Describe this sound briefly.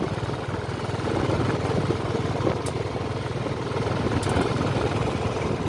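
A vehicle's engine running steadily as it drives along a rough dirt track, with a constant low drone and road rumble.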